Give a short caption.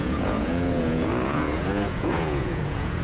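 Motocross bike's engine revving up and down over and over as it is raced around a dirt track.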